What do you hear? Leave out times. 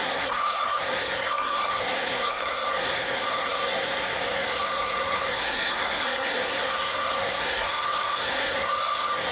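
Heavy diesel machinery running loudly, with a backup alarm beeping steadily at an even pace.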